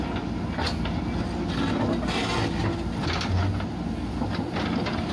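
Diesel engines of two JCB 3DX backhoe loaders running steadily under load, with scattered clanks and scrapes as the backhoe buckets dig into broken concrete and rock in shallow water.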